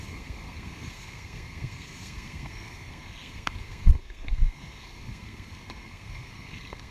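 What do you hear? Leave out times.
Rushing river rapids around a paddled inflatable raft, with wind buffeting the microphone.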